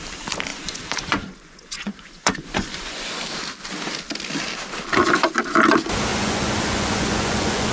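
Scattered clicks, taps and rustles of hands working a fishing line and hook on a landed fish, with a louder rattling cluster about five seconds in. About six seconds in it gives way abruptly to a steady hiss with a faint low hum.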